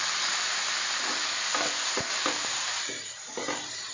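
Fried rice sizzling loudly in a hot nonstick pan as soy sauce goes in, stirred with a wooden spatula in a few scraping strokes. The sizzle dies down about three seconds in.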